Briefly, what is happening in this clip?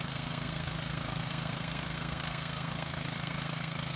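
Doosan crawler excavator's diesel engine running at a steady, unchanging speed while it digs.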